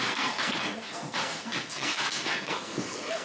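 A bloodhound and a bulldog-rottweiler cross play-fighting on a wooden floor: irregular scuffling with short dog yips and whimpers, loudest in the first second and then quieter.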